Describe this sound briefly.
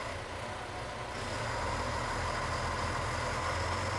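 KTR001 Tango Explorer diesel railcar engines idling.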